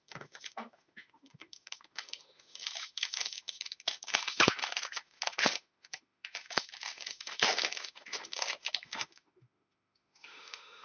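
Foil wrappers of trading card packs crinkling and tearing as a pack is handled and opened by hand, in a run of rustling bursts that stops briefly about a second before the end and then resumes more softly.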